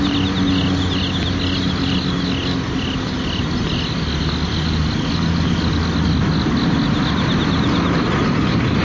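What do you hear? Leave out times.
Outdoor night sounds.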